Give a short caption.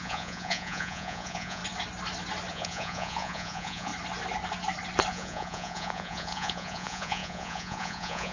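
Water in an aquarium trickling and dripping steadily over a steady low hum, with scattered small clicks.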